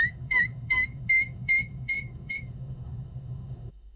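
Fluidmaster 400-series toilet fill valve squeaking as it shuts off at the end of a fill: a rapid series of about seven high squeaks, roughly two and a half a second, over the low rush of the filling water. The squeaks stop a little past halfway, and the water sound runs on until it cuts off suddenly near the end.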